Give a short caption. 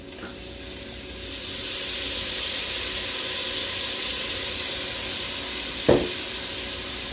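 Onions, celery and flour in a hot pot sizzling as Worcestershire sauce goes in.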